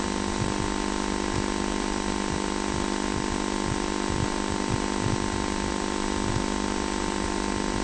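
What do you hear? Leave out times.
Steady electrical mains hum and buzz made of many fixed tones, with an uneven flutter low down.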